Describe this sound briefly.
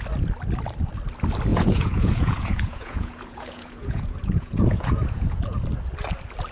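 Wind buffeting the microphone in gusts, with scattered small clicks and rattles from a baitcasting reel being handled and cranked.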